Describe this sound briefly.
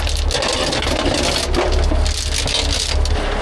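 Steel rigging chains and hardware clinking and rattling in quick, irregular strikes as they are handled, over the steady low drone of the heavy rotator tow truck's running engine.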